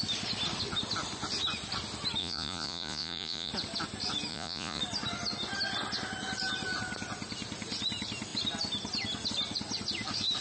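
Small birds chirping in many short, high notes, with chickens clucking, over a steady low rapid pulsing sound.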